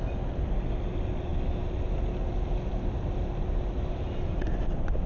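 Uneven, rumbling wind noise buffeting a small camera microphone, with a couple of sharp clicks near the end.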